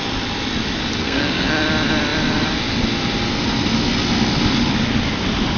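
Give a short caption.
Honda TMX125 Alpha's single-cylinder engine running hard at speed on the open road, with wind rushing past.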